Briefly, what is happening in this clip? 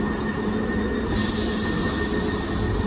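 London Underground Piccadilly line train running between stations, heard from on board.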